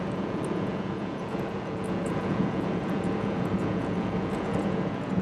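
Steady engine and road noise of a vehicle being driven, an even rushing sound with a low hum underneath.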